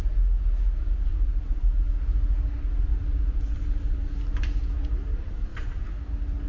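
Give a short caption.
Passenger ferry's engines heard on board.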